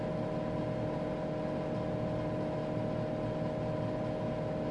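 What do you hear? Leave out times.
Steady hum and fan noise of a running Tektronix 4054A vector graphics computer, several unchanging tones over a low whir.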